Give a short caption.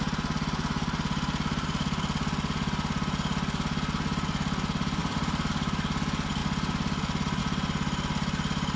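Woodland Mills HM130 Max portable band sawmill running, its engine driving a Wood-Mizer SilverTip blade through a red oak log.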